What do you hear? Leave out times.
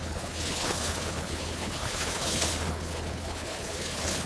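A boat's engine running steadily under way, a low drone, with wind noise on the microphone and water rushing past the hull in uneven swells.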